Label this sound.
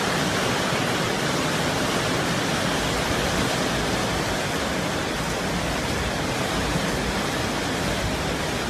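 hail and rain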